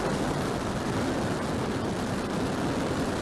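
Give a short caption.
A radio-controlled model airplane's motor and propeller running in flight, heard from on board with heavy wind noise on the microphone.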